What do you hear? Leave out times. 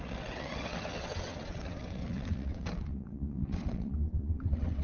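Rhybor remote-control car driving over wet asphalt: its electric motor whines, rising and falling in pitch with speed, over the hiss of its tyres.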